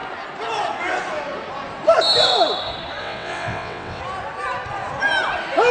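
Shouting voices from the sidelines of a wrestling bout, with one short, sharp blast of a referee's whistle about two seconds in and a few dull thumps a little later.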